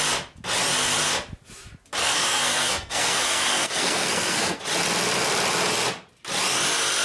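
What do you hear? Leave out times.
Jigsaw cutting a curved end into an old wooden board, first in a string of short stop-start bursts.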